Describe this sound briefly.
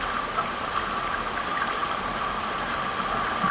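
Steady wash of water rushing along a sailing catamaran's hull as it sails, with small splashes scattered through it.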